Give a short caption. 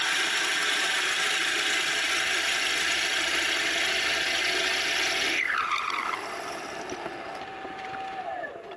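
Wood lathe spinning a bolly gum pen blank while a drill bit held in the tailstock chuck bores into it: a loud, steady grinding with a running whine.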